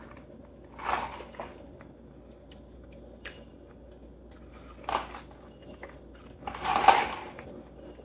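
Iced coffee being sipped through a straw and the cup handled: three short noisy sounds, about one, five and seven seconds in, with faint ticks between.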